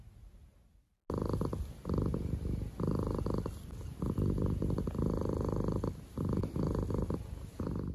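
A cat purring close to the microphone, starting about half a second in after a brief silence, in repeated waves about a second long with short pauses between breaths.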